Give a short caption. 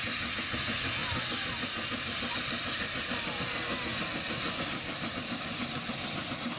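0-6-0 saddle-tank steam locomotive No 25 Northiam approaching with a steady hiss.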